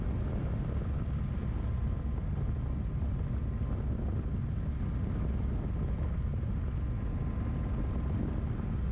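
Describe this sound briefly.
Turbine-powered single-seat experimental helicopter in steady forward flight, heard from inside the cockpit: a loud, even rotor-and-engine din that is heaviest in the low range, with a few thin steady tones above it.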